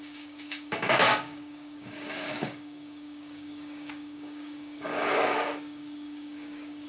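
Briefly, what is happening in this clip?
Hands working minced meat onto a wooden kebab skewer and dipping into a bowl of water, heard as a few soft knocks and handling sounds.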